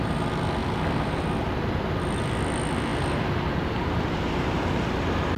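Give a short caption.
Steady rumble of construction-site machinery and traffic.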